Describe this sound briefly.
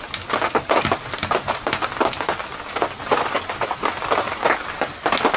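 Rain falling on the canvas of a military Arctic tent.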